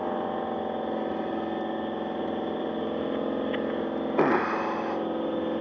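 Motorcycle engine idling steadily. About four and a half seconds in there is a brief, louder sound that falls in pitch and ends in a short hiss.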